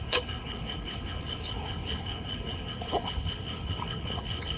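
A steady, high-pitched trilling night chorus of calling animals, the kind of frogs and insects heard around a summer campsite. About a third of a second in, a single short sharp clink, as of two cups tapped together.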